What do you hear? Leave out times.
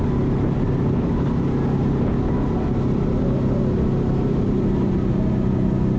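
Motorboat engine running under way, its steady note shifting a few times, over a steady hiss.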